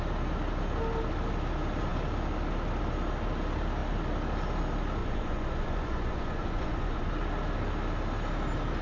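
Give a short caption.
Diesel engine of a 75-ton heavy rotator tow truck running steadily close to the microphone, with a low, even drone that does not change.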